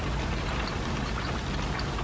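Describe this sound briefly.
Low, steady hum of a car cabin, with faint scattered ticks and clicks over it.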